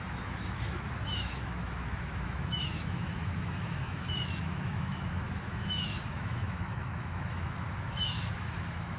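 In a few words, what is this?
bird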